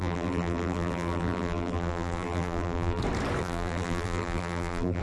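Steady rushing of water pouring through a spillway, with wind buffeting the microphone.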